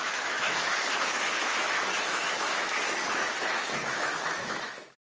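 Audience applauding, cut off abruptly a little after four and a half seconds in.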